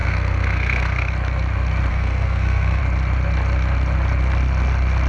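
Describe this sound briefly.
A small boat's motor runs steadily under way, with water rushing in the wake.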